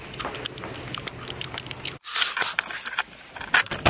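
Footsteps going down stairs with rustling and irregular light clicks from a camera carried by hand. The sound drops out for an instant about two seconds in, and then more scattered clicks and rustling follow.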